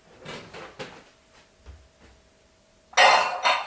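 A few soft clicks in near quiet, then about three seconds in a kitchen faucet suddenly runs loudly for almost a second as a utensil is rinsed under it.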